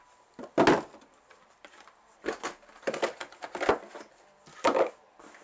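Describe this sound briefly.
Tools and objects being picked up, moved and set down on a wooden workbench while it is cleared: a string of irregular knocks and clatters.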